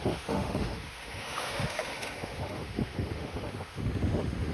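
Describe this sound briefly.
Wind buffeting the microphone over small waves lapping in shallow sea water.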